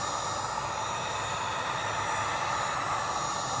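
Wagner heat gun running on its low setting: a steady rush of blown air with faint high tones from its fan. It is blowing over a phone's glass back to soften the adhesive.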